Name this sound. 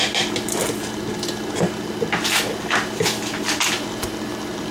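spoon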